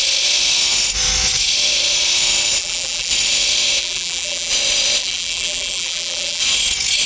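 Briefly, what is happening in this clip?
Bosch GWX 18V-15 SC cordless angle grinder with a multi-material cutting disc cutting into hard structural concrete.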